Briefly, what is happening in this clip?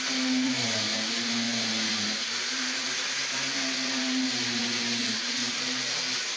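Angle grinder with an abrasive cut-off disc cutting a sheet of plexiglass about 4 mm thick, running steadily under load, its pitch wavering as the disc bites into the acrylic.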